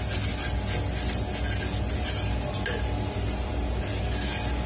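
Wooden spatula scraping under a crisp rava dosa on a nonstick tawa as it is lifted and folded, with a faint sizzle of the oil and a light tick about three seconds in.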